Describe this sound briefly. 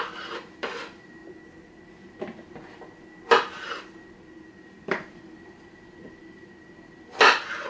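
A kitchen knife slicing through zucchini into rounds, each cut ending in a sharp knock of the blade on the cutting surface. There are a couple of single cuts.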